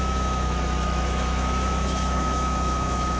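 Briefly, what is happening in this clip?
Dixie Chopper Classic 3372 zero-turn mower's 33-horsepower Generac engine running steadily as the mower drives across the lawn. A deep rumble lies under a steady high whine that drifts slightly in pitch.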